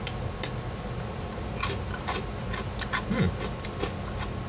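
Small crunchy chocolate-filled biscuits being broken and chewed, heard as scattered crisp crackles and clicks with the loudest crunch about three and a half seconds in.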